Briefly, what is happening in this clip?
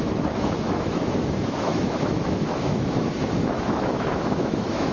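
Boat underway on open water.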